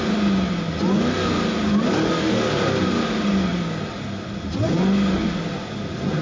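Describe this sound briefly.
2015 Cadillac CTS-V's supercharged 6.2-litre LSA V8 revved in neutral, heard from inside the cabin.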